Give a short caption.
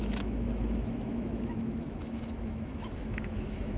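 A meerkat digging in sandy soil, scratching and snuffling at the dirt in scattered short bursts, over a steady low hum.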